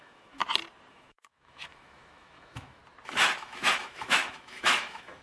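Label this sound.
steam iron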